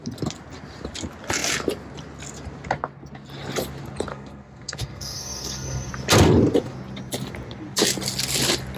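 Cold start of a 1987 Ford F-250's 6.9-litre IDI diesel: the engine catches about four seconds in and settles into a steady idle. A loud door slam about six and a half seconds in is the loudest sound.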